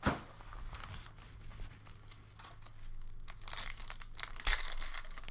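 The foil wrapper of a football trading-card pack being torn open and crinkled by hand, in several short, irregular bursts.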